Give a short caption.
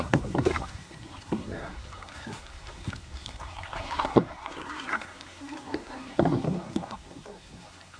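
Kayak paddling: paddle blades dipping and splashing in the water, with irregular knocks and splashes against an inflatable kayak.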